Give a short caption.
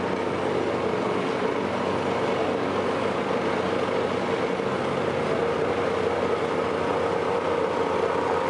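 Diesel engine of an asphalt paver running steadily at constant speed while the machine lays asphalt.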